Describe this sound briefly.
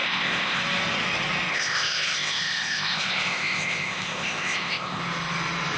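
Several two-stroke racing kart engines running at speed, swelling and easing as the karts pass.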